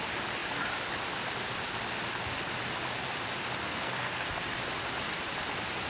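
Steady rushing of water from a small rock waterfall into a pond. About four and a half seconds in come two short, high beeps in quick succession.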